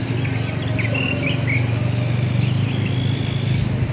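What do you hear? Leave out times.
Outdoor tree-canopy ambience.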